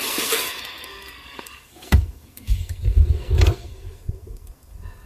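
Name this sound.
camera handling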